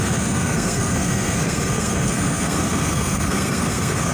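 Jetboil butane camp stove burning at a high flame, a steady low rushing noise, as it heats a cup of water toward the boil.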